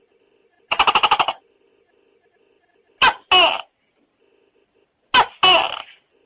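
Tokay gecko calling: a quick rattle of about eight pulses about a second in, then two 'to-kek' calls about two seconds apart, each a short sharp first note followed by a longer note that falls in pitch.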